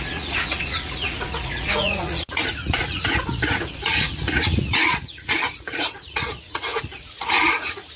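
Chickens clucking, with sharp metallic knocks and scrapes of a spatula against a wok from about two seconds in as noodles are scraped out into a basket.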